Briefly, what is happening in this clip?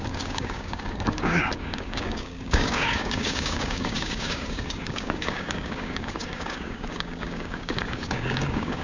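Ibis Ripmo V2 full-suspension mountain bike riding over rocky singletrack: tyres crunching and the bike rattling and clattering with many small knocks, over a steady low rumble.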